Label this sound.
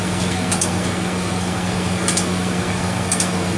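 computer click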